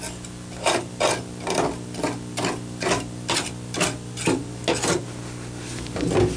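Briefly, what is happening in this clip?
A small scraper blade scraping old caulk out of the joint between a bathtub rim and the wall tiles, cleaning the edge before it is resealed with silicone. It goes in runs of quick, short strokes with pauses between them.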